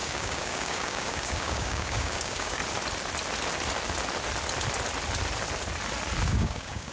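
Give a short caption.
Heavy rain falling in a steady downpour.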